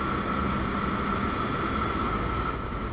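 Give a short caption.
Ultralight aircraft engine and propeller droning steadily, heard from inside the cockpit in flight.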